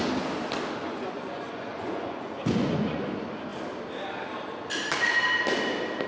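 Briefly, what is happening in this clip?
Repeated sharp knocks and thuds echoing in a large indoor batting-cage hall, from baseballs striking bats, netting and walls.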